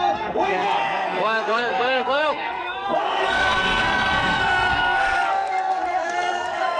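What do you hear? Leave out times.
Cricket stadium crowd cheering and shouting together.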